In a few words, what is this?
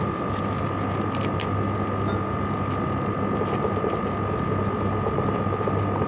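machine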